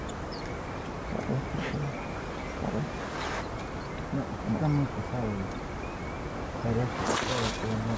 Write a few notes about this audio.
El Cajas national park, Llaviucu Lake. Returning from the river west from the lake, I met a family of fishermen which were staying at the dock for the night. Recorded with TASCAM DR100 built-in mics and a homemade windshield.